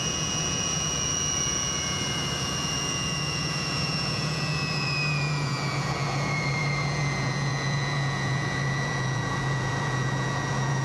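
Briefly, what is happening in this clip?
Tupolev Tu-134's rear-mounted Soloviev D-30 turbofans heard from inside the cabin: a steady jet rumble with a high whine.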